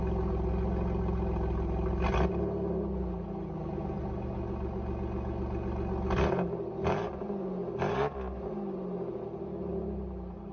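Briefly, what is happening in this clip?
Exhaust of a 1987 Pontiac Firebird's 2.8 L V6 with a cat delete and aftermarket muffler, idling steadily with several short, sharp throttle blips spread through.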